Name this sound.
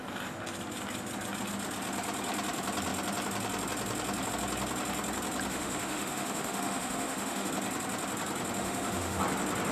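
steam engine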